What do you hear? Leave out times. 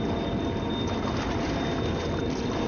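Steady machinery hum of the boat under way or idling, with a high thin whine on top and wind and sea noise on the microphone. Several brief louder rushes pass through it.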